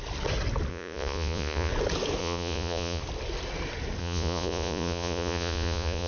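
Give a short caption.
Wind rumbling on the microphone over moving water.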